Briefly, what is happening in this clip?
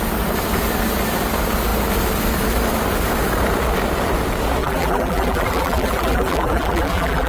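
Regal motorboat running at speed: a steady, loud rush of engine, water against the hull and wind on the microphone, holding even throughout.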